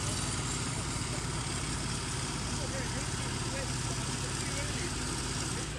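Engine of construction machinery running steadily as a low hum, with faint distant voices over it.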